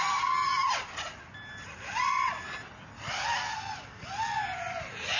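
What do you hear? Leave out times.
Riot250r FPV racing quadcopter's brushless motors whining as it flies around the gates, the pitch swooping up and down again and again with each burst of throttle.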